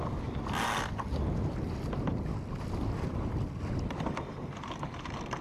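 Wind buffeting the microphone aboard a small sailboat under sail, a steady low rumble with a brief louder rush about half a second in, and a few sharp clicks scattered through it.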